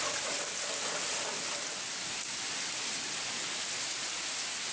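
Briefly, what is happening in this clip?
Steady rain falling in a thunderstorm.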